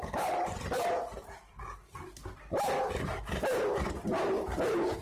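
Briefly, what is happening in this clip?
Bernese mountain dog barking repeatedly at the front door, alert barking as if someone is there.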